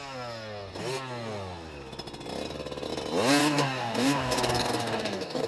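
Enduro dirt bike engine revved in a series of blips, its pitch repeatedly rising and falling, with the biggest rev near the end.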